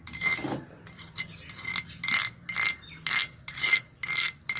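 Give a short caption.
Wooden pestle pounding and grinding wet chutney paste in a stone mortar, with a spoon scraping the paste.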